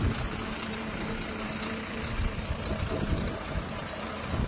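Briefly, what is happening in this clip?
Large engine idling steadily with an even hum.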